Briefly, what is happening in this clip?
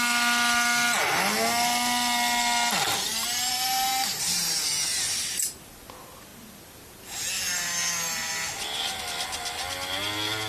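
Robot arm's joint motors whining in a series of pitched runs, each one rising as a motor starts and dropping as it stops, with short pauses between moves and a couple of sharp clicks.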